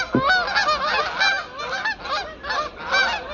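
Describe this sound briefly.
A large flock of geese honking as it flies over.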